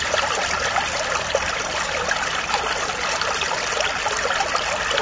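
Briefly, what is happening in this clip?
Mountain stream flowing steadily: an even rush of water, bright and with little low rumble.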